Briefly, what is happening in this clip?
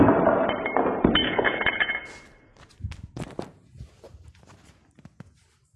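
An air rifle pellet striking a ceramic tile square-on and shattering it.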